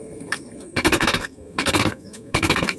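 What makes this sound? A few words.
power chisel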